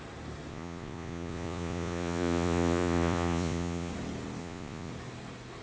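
A motor vehicle passing by, its engine and road noise swelling to a peak about two and a half seconds in and then fading away.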